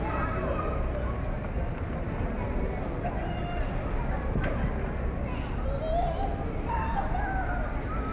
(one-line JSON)
{"title": "Ascoli Piceno AP, Italia - wld Piazza Arringo", "date": "2013-07-18 18:41:00", "description": "Piazza Arringo, one of the city's main squares, people stroll and relax\nedirol R-09HR", "latitude": "42.85", "longitude": "13.58", "altitude": "157", "timezone": "Europe/Rome"}